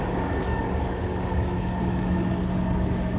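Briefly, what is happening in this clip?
Cabin noise inside a Kawasaki C151 MRT train running through an underground tunnel: a steady rush of wheel, track and tunnel noise.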